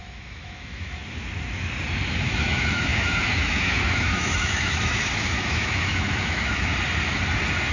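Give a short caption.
Japanese railway crossing bell clanging in a steady, fast repeating rhythm, while a train passes through the crossing.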